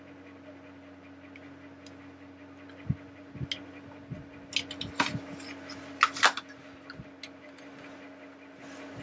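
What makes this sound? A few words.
plastic gearbox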